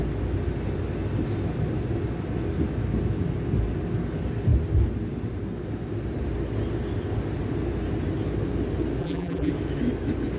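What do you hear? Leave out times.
Steady low rumble of a moving vehicle heard from inside it.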